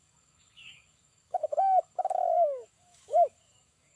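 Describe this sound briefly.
Male spotted dove (tekukur) cooing.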